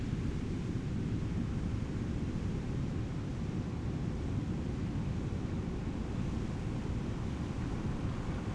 Soundscapes > Nature
waves move pebbles - montana de oro- 01.02.24
Waves roar in the distance and break against the shore, caressing pebbles of shale. Montaña de Oro, California Recorded with Zoom H6 xy or ms mic I don't remember which
field-recording, ocean, pebbles, waves